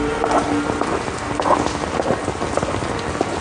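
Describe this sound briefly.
Steady rain with scattered drips and patters.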